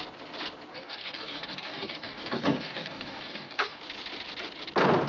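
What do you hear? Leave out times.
Office typewriters clacking irregularly over a steady hiss.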